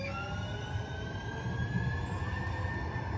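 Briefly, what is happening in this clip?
Electric streetcar passing by.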